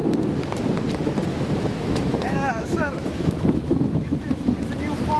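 Steady outdoor noise of wind buffeting the camera microphone, with distant voices calling out a few times about halfway through and again near the end.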